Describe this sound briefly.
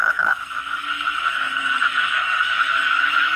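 Asian common toad calling with its throat sac puffed out.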